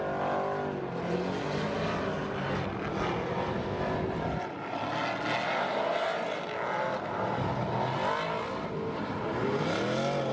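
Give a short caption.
Formula Drift cars drifting in tandem, engines revving hard with their pitch rising and falling as the drivers work the throttle through the corner.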